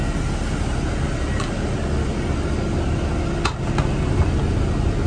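Parked MCI E4500 motorcoach idling, heard inside the passenger cabin as a steady low rumble and hum, with two light clicks about three and a half seconds in.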